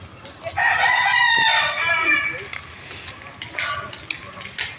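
A rooster crowing once, a single drawn-out call lasting about two seconds, starting about half a second in.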